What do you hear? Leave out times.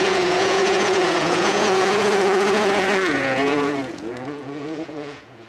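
Rally car passing at speed on a gravel stage.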